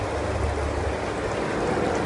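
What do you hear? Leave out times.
Steady bubbling, trickling water in a crayfish tub.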